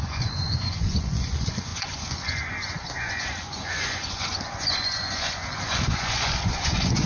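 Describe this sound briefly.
Hoofbeats of a black quarter pony cantering on grass turf.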